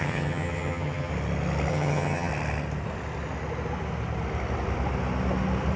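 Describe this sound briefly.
Military vehicles, CVR(T) light tracked armour, driving past in a column. Engines run steadily with pitch rising and falling, under high whines that sweep up and down several times.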